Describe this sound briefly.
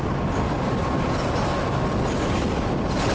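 Tatra tram running along the track, heard from on board: a steady rumble.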